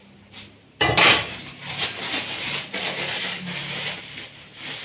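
A sharp kitchen clatter about a second in, like a dish or utensil knocked on the counter, then steady rustling of tissue paper rubbed around a small glass cup as the oil is wiped off it.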